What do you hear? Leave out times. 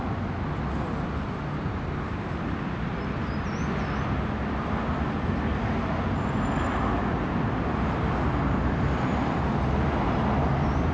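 City road traffic: a steady wash of tyre and engine noise from passing cars.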